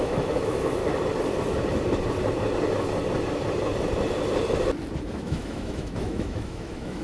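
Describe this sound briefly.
Indian Railways passenger express train, the West Coast Superfast Express, running along the line as heard from on board: a steady rumble with wheels clicking over the rail joints.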